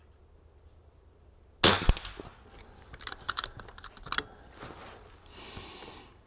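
A single shot from an unregulated .22 PCP air rifle, the Niksan Tacto: one sharp crack about one and a half seconds in. It is followed by a run of small clicks and knocks over the next two seconds as the rifle is handled, and a short soft hiss near the end.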